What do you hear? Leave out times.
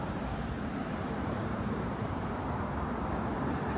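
City street traffic: motor vehicles passing with engine hum and tyre noise.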